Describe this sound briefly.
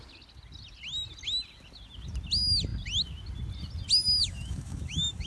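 Sheepdog handler's whistle commands: a string of clear whistled notes that each rise and fall, mostly in quick pairs.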